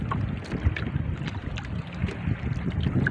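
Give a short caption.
Wind buffeting the microphone on a small boat at sea: a gusting low rumble with scattered light clicks and knocks.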